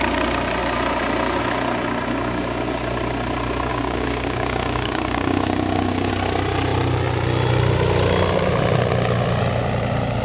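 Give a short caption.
Agusta A-129 Mangusta helicopter in flight: its twin turboshaft engines whine over the steady beat of the rotor.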